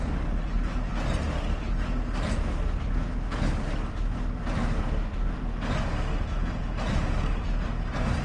equipment used: M-Audio MicroTrack II
Pile driver's constant thundering rhythm at construction site at Boul. De Maisonneuve & Rue Metcalfe